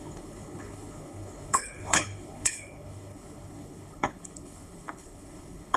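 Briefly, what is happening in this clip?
Metal fork clinking against a ceramic plate and pot as cooked eggplant is handled: scattered sharp clinks.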